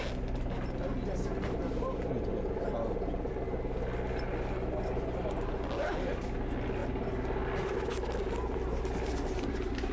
Island Hvar, helicopters above Stari Grad - low flight
poeple in the street and cafes, crickets, helicopters